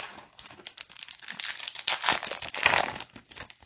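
Wrapper of a Topps baseball card pack crinkling and tearing as it is pulled from the box and ripped open, a dense crackle that is loudest about two to three seconds in.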